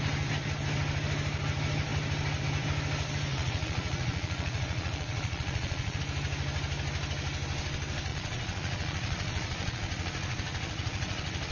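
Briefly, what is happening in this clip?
Large sawmill log bandsaw running and sawing lengthwise through a hardwood log: a loud, steady machine drone with a strong low hum and a constant rasp of the blade in the wood.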